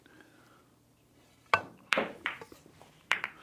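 Pool cue tip striking the cue ball sharply about two seconds in, followed by a string of sharp ball-on-ball clicks and knocks as the two ball is banked into the nine.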